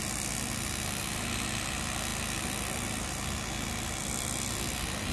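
An engine running steadily at idle: an even, constant low hum with a hiss over it.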